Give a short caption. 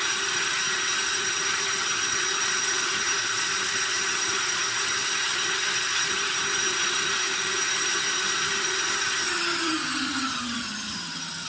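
DeWalt cordless drill motor running steadily at speed, spinning a brass cartridge case in a shell holder while it is polished with Nevr-Dull wadding.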